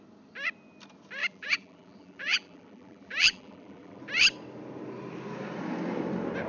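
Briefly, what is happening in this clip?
Crowned lapwings calling.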